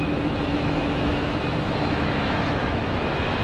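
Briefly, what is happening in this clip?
Jet airliner engines at high power.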